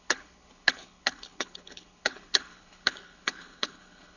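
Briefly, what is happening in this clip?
Stylus or pen tapping and clicking against an interactive whiteboard while numbers are written.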